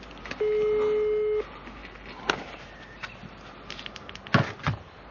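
Phone ringback tone over a speakerphone: one steady beep about a second long, the line ringing while a call is placed. A few knocks near the end, the two loudest about half a second apart.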